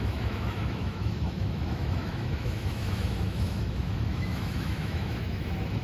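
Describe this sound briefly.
Freight train tank cars rolling past: a steady rumble of steel wheels on rail.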